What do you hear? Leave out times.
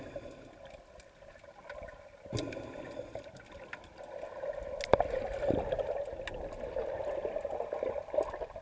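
Water heard by an underwater camera inside its housing: a muffled, wavering swish and gurgle that swells and fades, with a few scattered sharp clicks.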